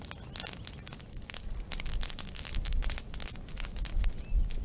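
Wood fire burning in twigs and kindling, crackling with many sharp snaps and pops over a low rumble of flame. The crackles grow denser and louder after about a second.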